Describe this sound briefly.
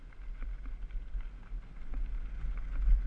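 Downhill mountain bike ridden fast over a rough dirt trail, heard from a helmet-mounted camera: a heavy, uneven rumble of wind and vibration on the microphone.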